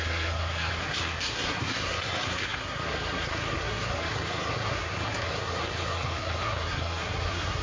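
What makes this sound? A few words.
excavator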